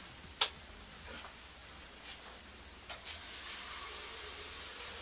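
A pot of beef and radish soup simmering, with a steady hiss and bubbling. There is a sharp click about half a second in, and the hiss grows louder from about three seconds in.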